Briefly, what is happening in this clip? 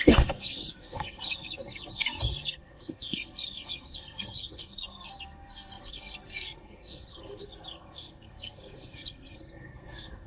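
A crowd of young chickens peeping faintly and continuously in a brooder, many short high chirps overlapping.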